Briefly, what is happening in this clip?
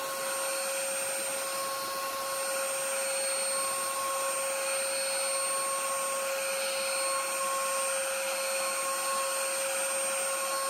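A few faint clicks.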